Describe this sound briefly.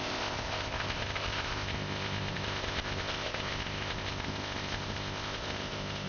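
Sport motorcycle engine running hard on a race track, its pitch climbing and falling repeatedly as the rider accelerates, shifts and brakes through the bends.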